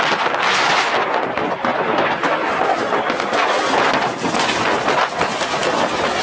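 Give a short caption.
Many fireworks and firecrackers going off at once: a dense, continuous crackle of pops with frequent sharp bangs among them.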